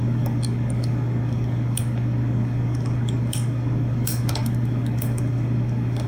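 Light, irregular metallic clicks of a lock pick working the pin stacks inside a Lockwood Twin padlock's keyway, with two sharper clicks a little past the middle, over a steady low hum.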